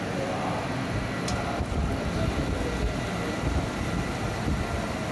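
Fiber laser marking machine running while it engraves a stainless steel disc: a steady low rumble with a faint, steady high whine, and one short click about one and a half seconds in.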